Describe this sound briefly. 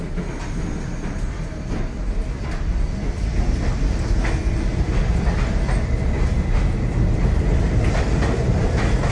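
R68 subway train pulling out and running past, its wheels clattering over the rail joints as it gathers speed.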